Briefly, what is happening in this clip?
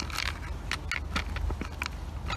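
Handling noise from tools and parts being picked up.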